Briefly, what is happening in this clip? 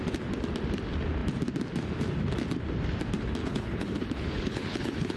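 Fireworks going off in a dense, unbroken barrage of bangs and crackling over a heavy low rumble.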